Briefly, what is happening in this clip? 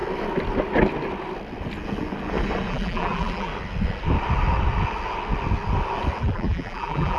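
Mountain bike ridden over a rough trail: wind rushing across the camera microphone, with frequent knocks and rattles from the bike jolting over the ground.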